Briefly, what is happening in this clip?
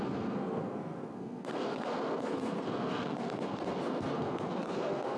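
Aerial fireworks display: a dense, continuous barrage of shell bursts and crackling.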